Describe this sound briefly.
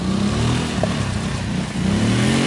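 Quad bike (ATV) engine running. It eases off.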